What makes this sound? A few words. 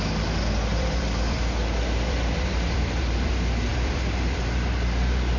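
truck engine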